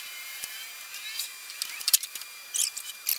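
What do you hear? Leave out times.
1 1/4-inch PVC pipe and tee fittings knocking and clicking as they are handled and pushed together while the rack's joints are glued.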